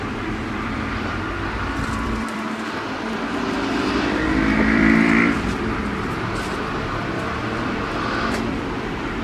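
A motor vehicle's engine running, growing louder to a peak about five seconds in and then dropping back.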